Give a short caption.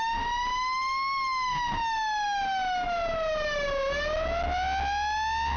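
Ambulance siren on a slow wail.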